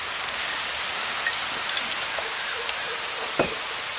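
Wood-fired hearth with oil heating in an iron wok: a steady hiss with scattered small crackles and pops, and one louder knock near the end.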